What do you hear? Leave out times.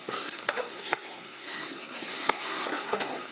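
Lamb, onions and bean sprouts sizzling in a jingisukan grill pan, with frequent light clicks of tongs and chopsticks on metal.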